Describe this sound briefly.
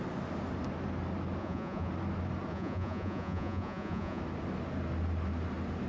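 Steady rumble of city road traffic.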